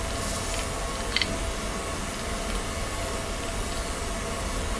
Soundscapes > Other
Bandwidth module with wavelength frequencies (Red, Blue, Yellow). Filter with White noise, affords Yellow in bandwidth spectrum && 528 Erlang Red.
Noise, GaSaTaRaXa, Motorway, Ambient, Atmosphere, Cinematic, OyXaEl, WaVaPaAl, Highway, Ride, A-Xathoth, Transport, Transportation, Drive, Travel, Road